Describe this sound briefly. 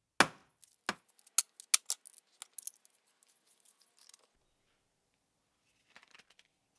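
Old split-head mallet striking a metal stake: three hard blows.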